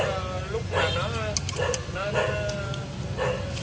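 A dog yelping and whining over and over: a string of short, high, wavering calls, several each second, over a steady low hum.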